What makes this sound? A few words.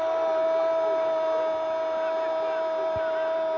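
commentator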